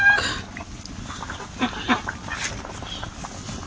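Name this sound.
animal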